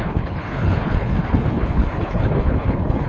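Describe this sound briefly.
Harley-Davidson LiveWire electric motorcycle at speed, about 70 mph.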